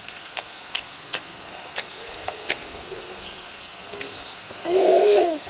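Birds chirping faintly over scattered small clicks, then about five seconds in a young child lets out a loud, rough-edged vocal cry lasting about half a second.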